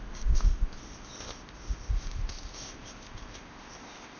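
Knife blade scraping down a stick of very dense, rotted wood in a series of short strokes, an attempt at feathersticking that the wood is too dense and rotted to allow. Wind buffets the microphone in about the first second.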